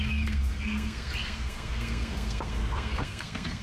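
Small birds chirping in short calls over a low, steady rumble, with a couple of light knocks near the end as a mountain bike is set into an SUV's cargo area.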